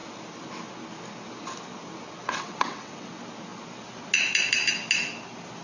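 Two sharp taps of a kitchen knife on a plastic cutting board, then a quick run of about five ringing clinks over a second, a knife striking a glass plate.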